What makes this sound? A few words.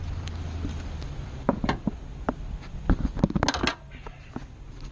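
knocking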